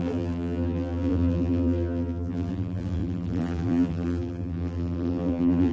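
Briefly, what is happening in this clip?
Sport quad engine revving up and down with the throttle while the quad is ridden along a rough dirt trail, with occasional knocks from the bumps.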